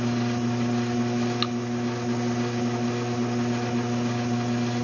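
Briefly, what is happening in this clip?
Electric potter's wheel motor running at a steady speed, a constant even hum.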